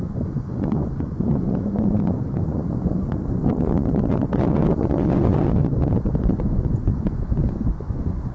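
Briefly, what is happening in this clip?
Wind buffeting the microphone.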